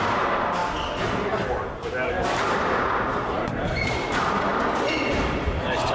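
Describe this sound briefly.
Squash rally: the ball struck by rackets and hitting the court walls in a run of sharp thuds and smacks, echoing in a large hall, with people talking throughout.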